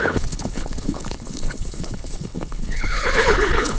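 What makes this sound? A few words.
pigeon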